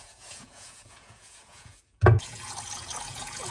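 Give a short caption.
Washing up at a stainless steel kitchen sink. First a sponge scrubs a glass baking dish.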